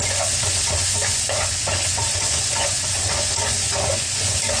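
Stir-frying: a spatula scrapes and knocks against a frying pan in short, uneven strokes over a steady sizzle of garlic, shallots and chilli in oil, with a low steady hum underneath.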